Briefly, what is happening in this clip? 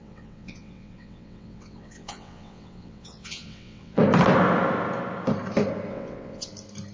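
Hand tools and electrical wires being handled: scattered small clicks and taps.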